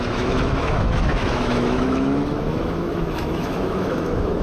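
Wind buffeting the microphone and small waves lapping on a rocky lake shore, while a spinning reel is cranked to bring in a hooked bass.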